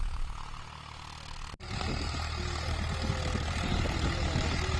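Modified Ford 3600 tractor's diesel engine running steadily under load, pulling an eleven-tine cultivator through dry soil; its builders judge the sound to be right. The sound cuts out for an instant about two seconds in, then comes back steadier.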